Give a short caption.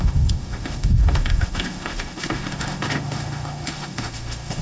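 Metal hardware being handled while an angle-iron bracket is fitted with hex bolts and nuts: irregular clinks, knocks and rubbing.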